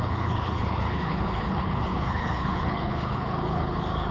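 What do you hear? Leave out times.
Go-kart engine heard from on board through a fast lap, its pitch rising and falling as the kart accelerates and slows for corners, with a few brief tyre squeals.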